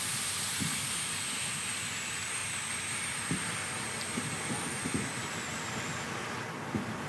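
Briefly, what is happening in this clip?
Black Cat Medusa firework fountain burning with a steady rushing hiss and scattered crackling pops.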